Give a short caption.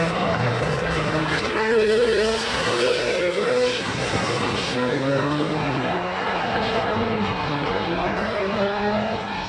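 Several historic racing cars on track, their engines overlapping and rising and falling in pitch as they accelerate and brake past.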